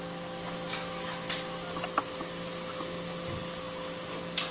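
Steady mains hum with a few faint, sharp clicks of small glass sample bottles being handled and set down on a table; the clearest click comes near the end.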